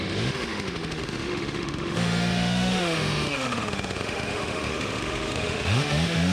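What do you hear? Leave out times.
Gas chainsaw cutting into a fallen pine log, run at full throttle with the engine speed dipping again and again as the chain bites.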